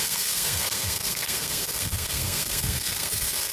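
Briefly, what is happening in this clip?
Dry sugarcane stalks and leaves rustling and crackling as they are gathered and loaded onto a cane truck, with scattered sharp knocks as stalks land on the load.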